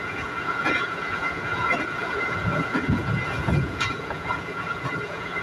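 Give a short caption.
Electric commuter train running at speed, heard from inside the car: a steady high whine under the running noise.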